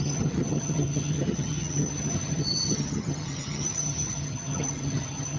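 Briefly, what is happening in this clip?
A passenger train's coach wheels rumbling and rattling over the rails, heard from an open coach door.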